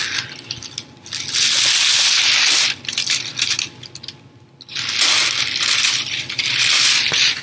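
Tissue-paper honeycomb model rustling and crinkling as it is fanned open between its cardstock covers and folded shut again, in two long stretches of rustling, each marked by a sharp snap.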